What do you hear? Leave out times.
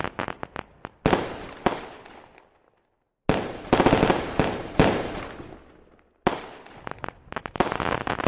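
Aerial fireworks display: dense volleys of shell bursts, bangs and crackling that break off abruptly several times and start again.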